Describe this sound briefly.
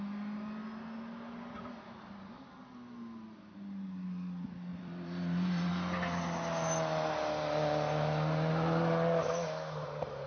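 Mitsubishi Lancer Evolution's turbocharged four-cylinder engine revving hard through a slalom, its pitch rising and falling with throttle and gear changes, with a hiss of tyres and spray on the wet track as it comes close.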